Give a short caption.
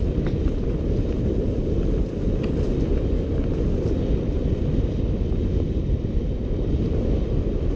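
Loud, muffled rumble of wind buffeting and trail vibration on a helmet-mounted action camera during a fast ride down a rough dirt trail.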